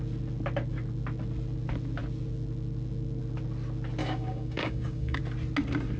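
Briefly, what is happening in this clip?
Scattered light clicks and knocks of a CB radio being handled and reassembled.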